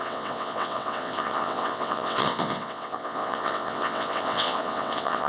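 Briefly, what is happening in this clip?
Fish frying in hot oil.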